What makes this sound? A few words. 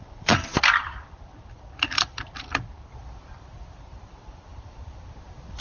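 air rifle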